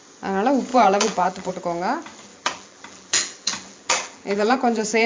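A slotted steel ladle stirring masala in an aluminium pressure cooker, with sharp clinks and scrapes of metal on metal, several of them in the second half.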